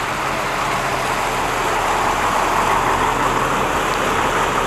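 Diesel engine of a large tour coach idling with a steady low hum, with road traffic noise around it.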